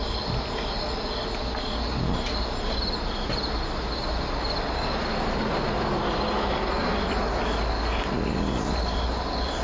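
Crickets chirping in a steady high trill over a low steady rumble; the chirping cuts off abruptly near the end.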